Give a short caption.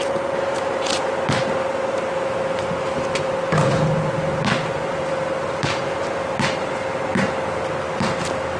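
Basketball bouncing on an outdoor asphalt court.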